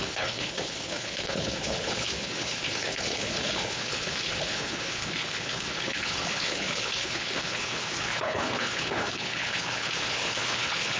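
Butter, onion and garlic sizzling steadily in a frying pan as diced raw potatoes are scraped in from a bowl with a plastic spatula, with scattered scrapes and taps of the spatula against pan and bowl. Two sharper knocks come about three-quarters of the way through.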